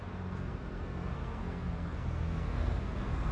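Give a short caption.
City street traffic.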